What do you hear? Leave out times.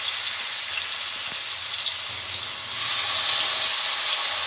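Marinated chicken pieces sizzling in hot ghee and vanaspati in a wok as they are dropped in by hand.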